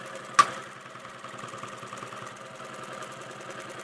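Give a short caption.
Siruba T828-45-064M twin-needle industrial lockstitch sewing machine running steadily as it stitches fabric.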